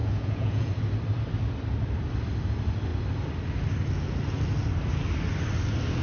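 Steady low engine rumble from a running vehicle, even throughout, with no distinct wheel clatter.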